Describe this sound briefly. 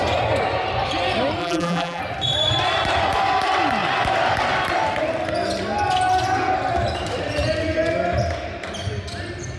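Basketball bouncing on a hardwood gym floor as players dribble during a game, with many sharp knocks and players and coaches calling out.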